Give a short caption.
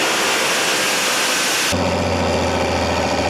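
Pulling trucks' engines running at high revs.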